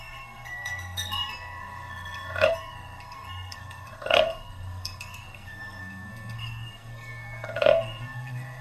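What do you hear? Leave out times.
Hanging metal chimes in a solo percussion performance, several tones ringing and overlapping.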